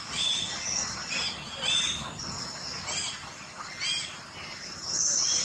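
A series of short, high chirping animal calls, about one or two a second, with a longer steady high call about five seconds in.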